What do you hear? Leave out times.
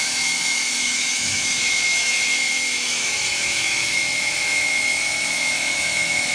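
CNC stone cutting machine's water-cooled circular blade cutting granite slabs, a steady high whine over a continuous hiss.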